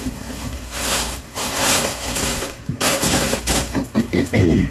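Fabric dust bag and packaging rustling and crinkling in irregular handling strokes as a handbag is unwrapped and drawn out of its white drawstring dust bag.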